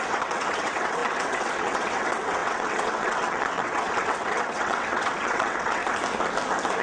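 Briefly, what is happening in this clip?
A small group of people applauding steadily.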